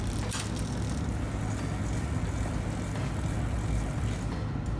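Rear wheel of a vintage road bike spinning freely after the cranks are turned by hand, its hub ratchet giving a steady whirring buzz that fades near the end. A sharp click sounds about half a second in.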